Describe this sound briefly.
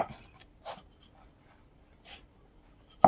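Wooden rolling pin rolling out a sesame-coated piece of dough on a wooden board: faint rolling and rubbing with a few short knocks.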